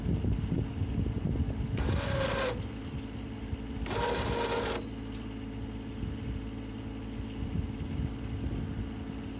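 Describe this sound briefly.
Compact tractor engine running steadily, with a rough low rumble, while its front loader works.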